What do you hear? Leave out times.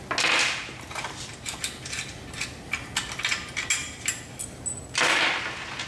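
Metal parts clinking and rattling as a caster wheel and its bolts and nuts are taken off a steel hydraulic cart.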